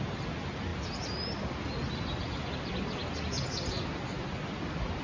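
Steady outdoor background rush with small birds chirping high and briefly, about half a second in and again around two and a half to three and a half seconds in.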